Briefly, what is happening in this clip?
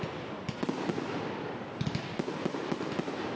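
Fireworks display.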